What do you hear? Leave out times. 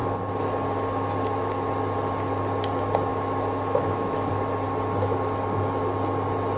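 Breaded baby corn fingers deep-frying in hot oil: a steady sizzle with a few faint clicks as a slotted spoon turns them, over the constant hum of an induction cooktop.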